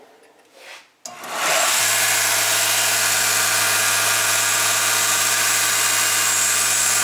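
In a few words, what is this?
belt grinder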